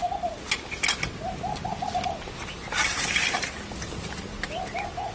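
Pigeon cooing in three short phrases of quick, evenly spaced notes, with two sharp clicks about a second in and a brief rustle around three seconds in.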